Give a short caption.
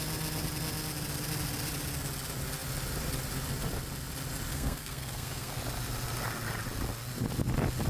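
LD Power MT4010 brushless motors spinning 13-inch carbon propellers on a GF 680 multirotor drone, heard from the on-board camera as a steady hum.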